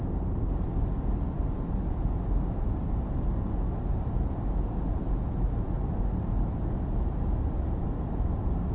above Jezeří castle, Sunday afternoon, constant drone coming from the huge open cast mine (Sony PCM D50, Primo EM172)